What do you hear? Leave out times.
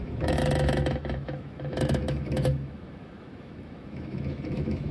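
Dwarf hamster running in a plastic exercise wheel: the wheel rumbles and whirs in spells that start and stop.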